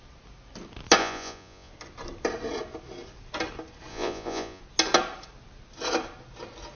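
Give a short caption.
An aftermarket intake heat shield panel being handled and worked into place in a Mitsubishi Lancer Evolution X engine bay, knocking and scraping against the airbox and surrounding parts.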